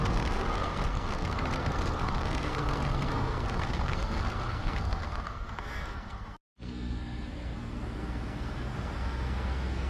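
Bajaj Pulsar RS200's single-cylinder engine running as the motorcycle rides on a wet road in fresh rain, with tyre hiss and a crackle of many small ticks on the microphone. The sound drops out briefly about six and a half seconds in, then the ride goes on with a heavier low rumble as a truck passes close near the end.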